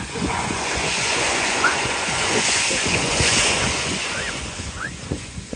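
Small Gulf surf washing up the sand at the water's edge, a steady hiss that swells in the middle, with wind gusting on the microphone.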